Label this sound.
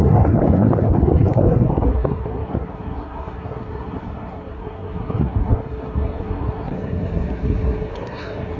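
wind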